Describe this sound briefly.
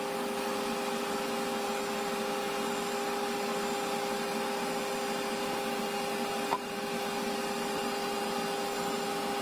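Band saw running steadily with a hum of several steady tones and a couple of light clicks.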